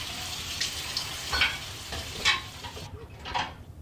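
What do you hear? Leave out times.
Kitchen tap running into a sink.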